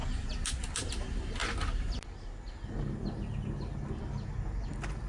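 Long-nosed gas lighter clicking four times in about a second and a half as it lights a gas burner under a wok, with faint bird chirps behind.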